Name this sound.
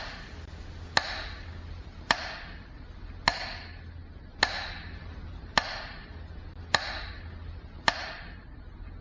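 metronome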